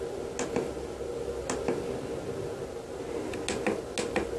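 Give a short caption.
Push buttons on a FrSky Taranis Plus RC transmitter clicking as its menus are stepped through: scattered single clicks.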